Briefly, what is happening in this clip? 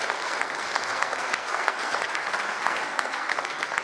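An audience applauding: many hands clapping together, breaking out suddenly and keeping up a steady level.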